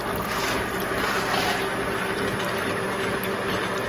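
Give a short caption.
Gear hob cutting teeth into a gear blank on a 1920s Oesterlein Ohio universal milling machine, with the mill drive and gear train running in a steady drone. Water-based soluble-oil coolant splashes over the cut.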